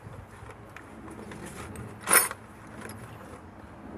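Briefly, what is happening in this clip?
Sharp metallic clanks and rattles.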